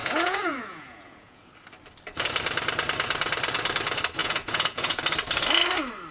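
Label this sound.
impact wrench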